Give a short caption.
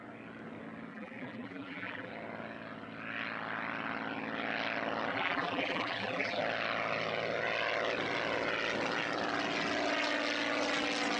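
Walter Minor six-cylinder inverted inline engine and propeller of a Zlin Z-326 Trener Master in a flyby.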